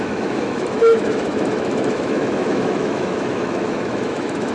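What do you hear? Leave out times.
Class 08 diesel shunter's English Electric six-cylinder engine running steadily close by, with a rattly chug.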